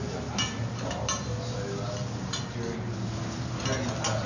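Metal spatula and scraper clacking and scraping on a steel teppanyaki griddle as fried rice is chopped and turned: a handful of sharp clacks spread through, the loudest near the end, over a low steady hum.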